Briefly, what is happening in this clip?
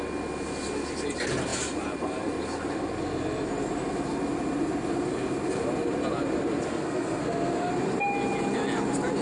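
Cabin sound of a 2014 NovaBus LFS articulated hybrid bus (Cummins ISL9 diesel with Allison EP 50 hybrid drive) underway.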